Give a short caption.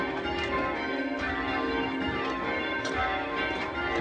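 Peal of church tower bells being rung down: the bells strike over and over in quick, overlapping succession as they are swung lower toward rest.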